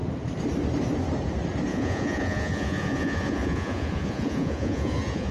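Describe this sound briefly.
A JR East E231-0 series commuter EMU pulls into the platform and brakes to a stop, its wheels rumbling on the rails.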